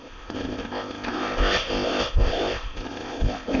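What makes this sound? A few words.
dirt bike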